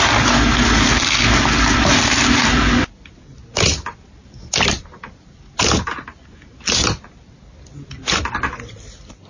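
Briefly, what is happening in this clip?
Hands squeezing and folding slime. First comes a dense crackling rustle of slime packed with foam beads.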